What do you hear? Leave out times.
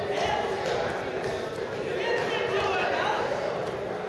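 Spectators and coaches at a wrestling match calling out in short bursts in an echoing gym, with thuds of the wrestlers hitting the mat.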